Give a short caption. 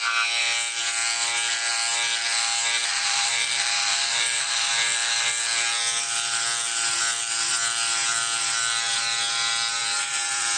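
Philips OneBlade hybrid electric trimmer running with a steady buzz as it is drawn over facial stubble, cutting the hair.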